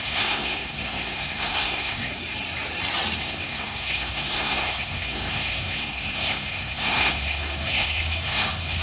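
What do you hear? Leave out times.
Irregular metallic clicking and clanking from work on a ship's propeller shaft as it is fitted, over a steady low machinery hum.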